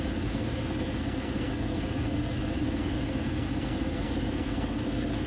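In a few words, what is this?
car engine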